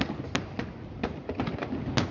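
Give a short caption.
Aerial fireworks shells bursting in quick succession: a continuous deep rumble of booms with many sharp cracks scattered through it.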